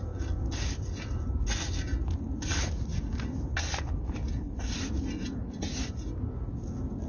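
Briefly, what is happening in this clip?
Shovel blade scraping into and turning loose, amended planting soil.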